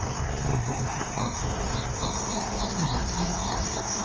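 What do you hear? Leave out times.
Steady, unbroken high-pitched chorus of insects, with short faint chirps over it now and then.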